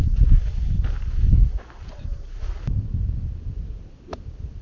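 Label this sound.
wind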